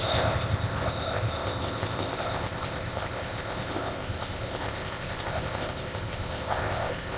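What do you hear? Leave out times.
Belt grinder running with a steady low hum while a rusty steel hammer head is ground against its abrasive belt to strip the rust.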